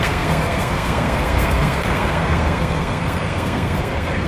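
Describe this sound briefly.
A steady low rumble of background noise with a few faint clicks scattered through it.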